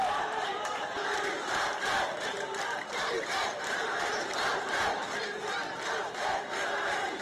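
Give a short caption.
Loud crowd of protesters, many voices shouting at once.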